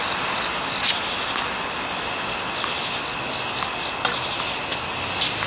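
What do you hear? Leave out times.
Tennis balls being struck and bouncing on a court.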